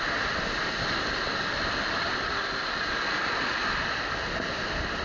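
Steady rush and slosh of shallow water, with one short click about four and a half seconds in.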